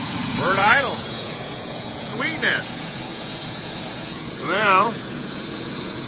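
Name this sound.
turbine engine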